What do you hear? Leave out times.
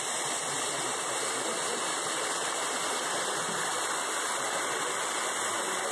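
Waterfall water rushing and splashing into a pool, a steady even rush with no change.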